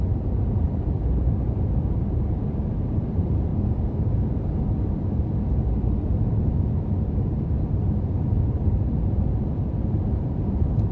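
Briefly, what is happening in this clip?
Car driving along a paved highway at speed: a steady, low rumble of tyres on the road and engine, heard from inside the car.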